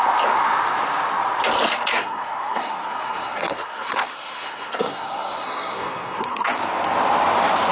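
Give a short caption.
Hand tools clicking and clanking against the steel underside of the truck as the transmission cross member bolts are worked loose. The knocks are scattered.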